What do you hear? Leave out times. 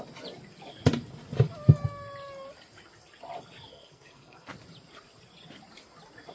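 Chickens calling.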